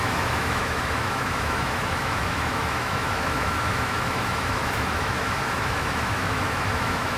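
Steady background noise with a faint, even high whine, with no distinct events.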